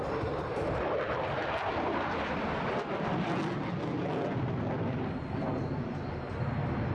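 Loud, steady jet noise from a Dassault Rafale's twin Snecma M88 turbofans during a display manoeuvre, dipping slightly a little after the middle.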